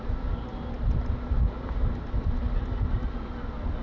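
Wind buffeting the microphone in uneven low rumbling gusts, over a steady outdoor background with a faint hum.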